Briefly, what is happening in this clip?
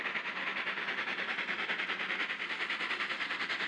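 Steam tank engine 'Terrier' No.2678, a small 0-6-0T, hauling coaches.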